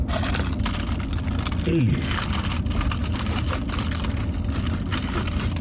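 Wrapper of an ice cream sandwich being torn open and crinkled by hand: a continuous fine crackling.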